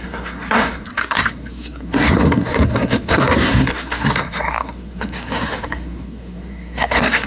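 Carded die-cast toy cars being pulled out of a cardboard shipping case: blister packs scraping and crinkling against the cardboard and each other, with a few sharp clicks and a busier burst of rustling about two to three seconds in.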